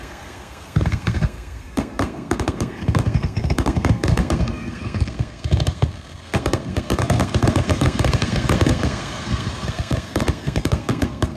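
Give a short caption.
Fireworks display: rapid volleys of shell bursts and crackling.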